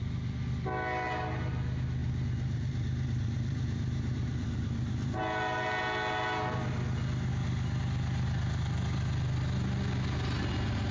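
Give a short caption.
A CSX freight locomotive's multi-tone air horn sounds three blasts, warning of its approach to a grade crossing.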